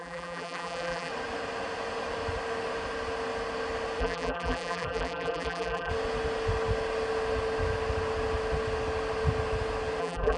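Dyson AM06 bladeless fan starting up and then running steadily on airflow setting 4 (low): a rush of air with a steady motor whine, building over about the first second.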